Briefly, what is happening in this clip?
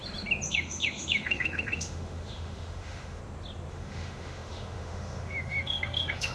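Common nightingale singing.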